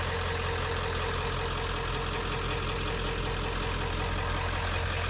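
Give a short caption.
Ford 7.3L Power Stroke turbodiesel V8 idling steadily: a low, even hum with a fast, regular diesel clatter over it.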